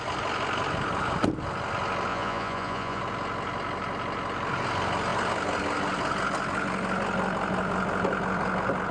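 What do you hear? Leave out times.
Ford F-350's Power Stroke V8 diesel idling steadily.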